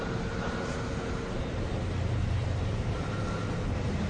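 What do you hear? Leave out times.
Motorcycle engine running under way over steady wind rush, the engine note rising and falling as the rider changes speed.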